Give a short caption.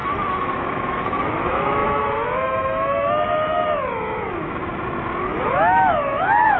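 DJI FPV drone's motors and propellers whining, the pitch rising and falling with the throttle under manual control. The whine starts low, climbs and holds, sinks.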